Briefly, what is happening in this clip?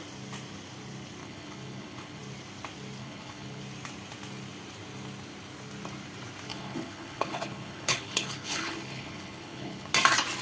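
Raw chicken pieces sizzling in a metal wok, with a metal spatula scraping the pan and turning the meat.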